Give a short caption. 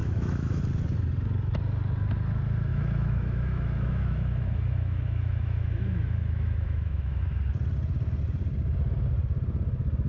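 Motorcycle engine running steadily.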